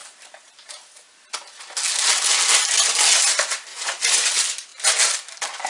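Paper rustling and crinkling as the black paper lining of a gift box is handled and folded back, with small crackles and handling knocks. It is faint for the first second and a half, then loud until shortly before the end.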